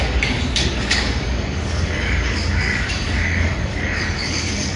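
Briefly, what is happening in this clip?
Crows cawing in two runs of three short caws, over a steady low hum.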